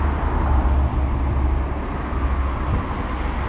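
Steady outdoor street background noise with a strong low rumble.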